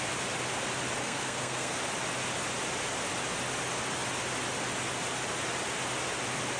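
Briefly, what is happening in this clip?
Steady rush of wind over an onboard camera microphone on a Formula One racing airplane flying at over 200 mph, with a faint steady engine drone underneath.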